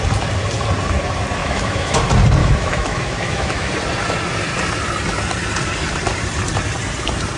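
Steady outdoor hiss with wind buffeting the microphone, swelling in a stronger gust about two and a half seconds in, and a few light footstep clicks as the camera operator walks the paved path.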